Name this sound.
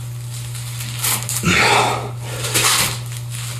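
ratchet wrench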